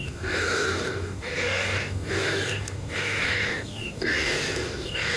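A man's heavy breathing close to the microphone, about one breath a second, as he strains and reaches down into the water; a louder, sharper breath about three and a half seconds in.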